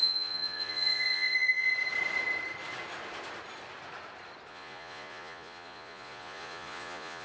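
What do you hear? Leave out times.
A BNSF intermodal freight train's well cars rolling past with a steady rumble and occasional clacks.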